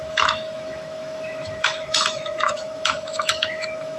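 Computer keyboard being typed on: faint, irregular keystrokes, one early tap and then a scattering of them through the second half, over a faint steady tone.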